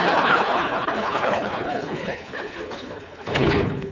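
Studio audience laughing at a punchline, the laughter fading away over about three seconds. Near the end comes a short, louder burst of noise with a low rumble.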